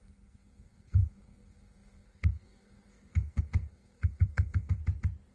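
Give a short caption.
Keys clacking on a Chromebook's keyboard: two single presses.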